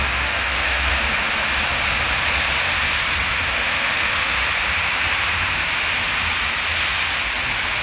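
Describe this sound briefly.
Steady road traffic on a wet street: car tyres hissing on the wet asphalt as vehicles pass, with a low uneven rumble underneath.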